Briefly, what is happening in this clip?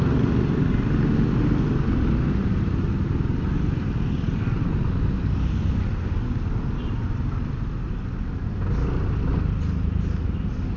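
Steady low rumble of a moving road vehicle: engine and road noise heard while riding in traffic.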